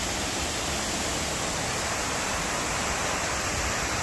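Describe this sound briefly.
Man-made waterfall pouring down a stone wall into a basin: a steady, even rush of falling water.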